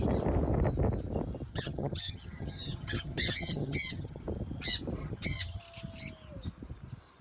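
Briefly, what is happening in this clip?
Parrots squawking and calling again and again, over a low handling rumble from a wire cage being fitted to a wooden beam.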